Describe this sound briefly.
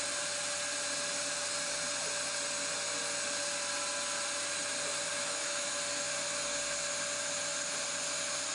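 The high-speed spindle motor of a small homebrew CNC milling machine, running with a steady high-pitched whine and hiss as its cutter mills a metal plate.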